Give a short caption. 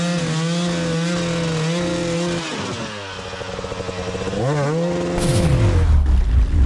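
Enduro dirt bike engine held at high revs while the rear wheel spins in deep mud, the bike stuck in a mud hole.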